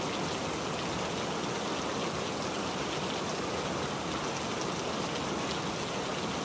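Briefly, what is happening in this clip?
Steady rain, an even hiss with a dense patter of drops that holds at one level throughout.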